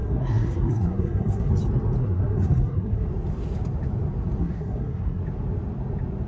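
Steady low road and tyre noise inside an electric car's cabin at highway speed, with no engine sound.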